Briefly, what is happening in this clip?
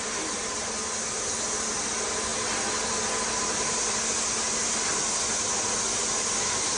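Merchant Navy class steam locomotive 35028 'Clan Line' moving off slowly, its cylinder drain cocks open and letting out a loud, steady hiss of steam.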